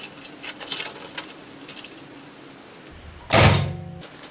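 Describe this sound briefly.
Hand assembly of a multitool grinder attachment onto a bench grinder: scattered clicks and light knocks of parts being handled and fitted.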